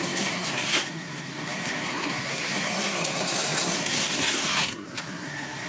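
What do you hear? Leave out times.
Electric centrifugal juicer running.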